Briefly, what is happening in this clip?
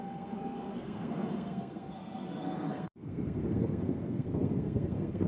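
Steady rumbling noise with faint, slightly falling high whining tones.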